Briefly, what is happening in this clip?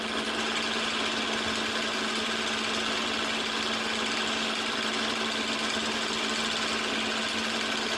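Film projector running steadily: a continuous mechanical whirr and clatter with a constant hum underneath.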